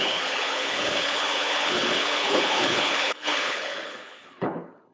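Electric hand mixer running steadily, beating an egg into creamed butter, sugar and lemon juice in a glass bowl. It dips briefly about three and a half seconds in, then winds down over about a second, and two short knocks follow near the end.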